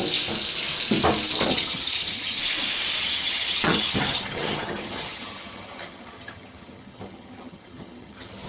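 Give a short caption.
Shower water running in a steady hiss, most likely rinsing dirt out of the shower after the dog's wash.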